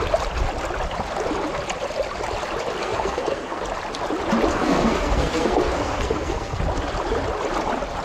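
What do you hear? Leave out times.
Shallow, fast river current running over a rocky riffle: a steady rush of water close by.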